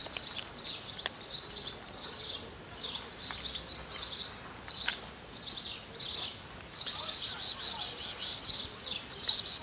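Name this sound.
bird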